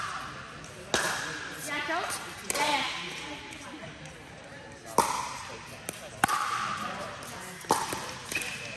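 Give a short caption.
Pickleball paddles striking a plastic ball and the ball bouncing on a hard indoor court.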